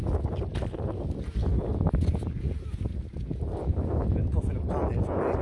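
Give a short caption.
Wind buffeting the microphone as a continuous low rumble, with a man's voice talking over it in stretches.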